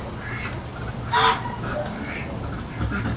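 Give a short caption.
Ducks quacking with a goose honking among them.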